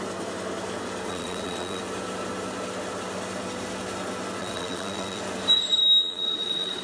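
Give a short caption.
Steel-beam CNC drilling line (1997 Ficep 1221B) working a steel channel.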